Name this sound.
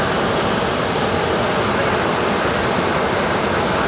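balloon burner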